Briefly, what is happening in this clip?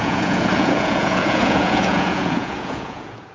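John Deere tractor driving along a dirt farm track with a trailer, its engine running steadily with tyre noise underneath.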